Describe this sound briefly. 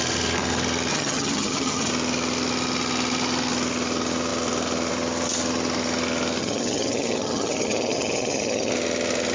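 Hecht DG450 petrol lawn mower's 135 cc engine running steadily just after a pull start.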